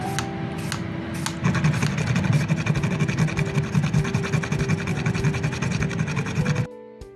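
A few scrapes of a vegetable peeler on a potato skin, then fast, continuous rasping as a whole nutmeg is rubbed back and forth on a small metal grater, stopping abruptly near the end.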